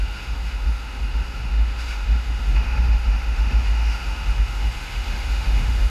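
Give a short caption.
Small motorcycle riding through city traffic.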